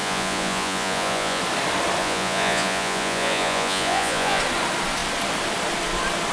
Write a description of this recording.
Waterfals, echoes and lots of air streams.